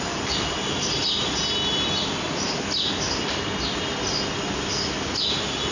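Small birds chirping outdoors: short, high notes that slide down, repeated every half second or so, over steady low background noise.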